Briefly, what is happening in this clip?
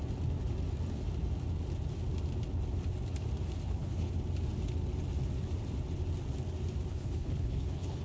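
Steady low rumble of a car driving at highway speed on a wet road, heard from inside the cabin: engine and tyre noise with no sharp knocks or changes.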